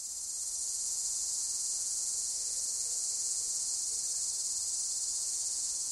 Soundscapes > Nature
Cicacas W Power Tool
Field Recording of a Cicada in a Suburb
Bug, Cicada, Day, Natural, Nature, Recording, Summer